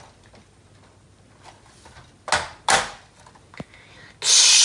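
Two sharp clicks of LEGO plastic pieces being handled and pressed onto a toy airplane, a little more than halfway through, then a loud breathy rush of noise starting near the end.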